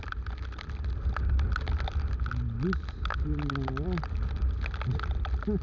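Wind buffeting the microphone of a moving motorcycle in a downpour, a heavy rumble that swells about one and a half seconds in, with raindrops ticking sharply against the camera. A man's voice comes through briefly about two and a half and three and a half seconds in.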